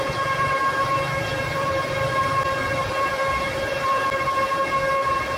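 Steady high-pitched whine with overtones over a low hum, from running electrical equipment at an outdoor telecom equipment cabinet.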